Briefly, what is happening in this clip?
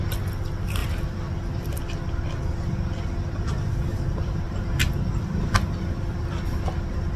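Close-miked eating sounds: a person chewing and handling nasi lemak with fried chicken by hand, with wet smacks and sharp little clicks scattered throughout. Under them runs a steady low hum.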